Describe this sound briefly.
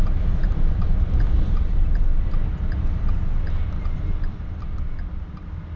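Road and engine noise of a moving vehicle heard from inside its cabin: a steady low rumble.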